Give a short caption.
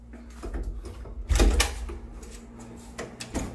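A series of dull knocks and thumps with a low rumble under them.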